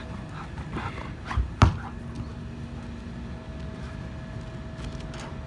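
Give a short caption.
A wooly-coated Siberian husky making small sounds as it plays.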